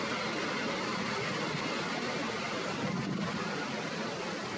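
A steady, even hiss of outdoor background noise, with a brief low rumble a little after three seconds in.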